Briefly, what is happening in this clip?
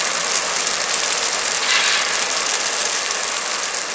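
Distant freight train approaching at night, heard as a faint, even hiss of wheels and track noise with little low rumble.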